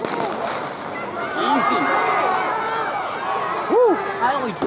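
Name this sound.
starting pistol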